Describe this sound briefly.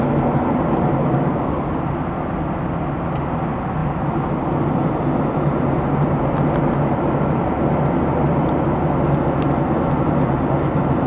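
Steady jet airliner cabin noise during the approach to landing: a loud drone of engines and airflow, with a thin high whine above it.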